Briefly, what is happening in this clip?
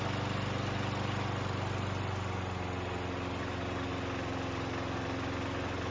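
Walk-behind push mower's small single-cylinder engine running steadily while blowing out heavy white smoke, the sign of a smoking engine.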